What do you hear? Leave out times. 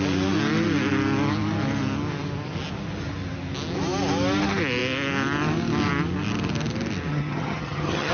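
Several motocross dirt bikes racing, their engines buzzing and revving up and down as riders accelerate and back off over the jumps. Bikes grow loud as they pass close a few times.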